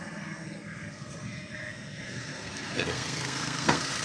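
Steady low background rumble, with a short voice sound about three seconds in and a sharp click just before the end.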